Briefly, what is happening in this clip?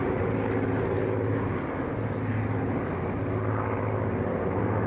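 Piston engine and propeller of a single-engine WWII fighter in aerobatic flight overhead.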